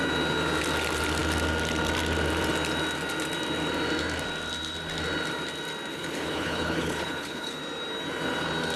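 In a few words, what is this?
vacuum cleaner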